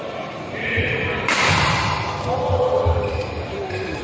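Badminton doubles rally: rackets striking the shuttlecock and players' shoes thudding and landing on the court floor, with voices in the hall.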